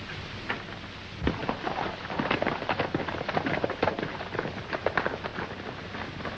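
Hoofbeats of several galloping horses: a dense, irregular clatter that starts about one and a half seconds in and thins out near the end. It plays over the steady hiss of an old film soundtrack.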